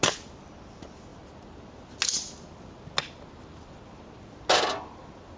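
Four sharp axe strikes chopping firewood into smaller pieces, unevenly spaced, the last one the loudest.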